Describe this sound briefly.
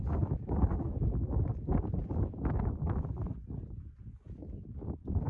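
Wind buffeting a phone's microphone in loud, uneven gusts, with footsteps on a rocky trail.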